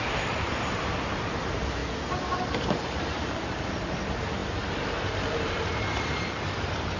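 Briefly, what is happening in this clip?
Steady rushing background noise starts suddenly and carries on evenly.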